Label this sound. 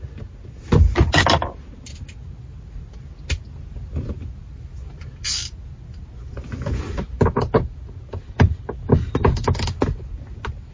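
screwdriver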